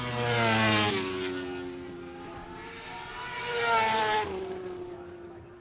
British Motorcycle Grand Prix 2004 ... qualifying part two ... one point stereo mic to minidisk ...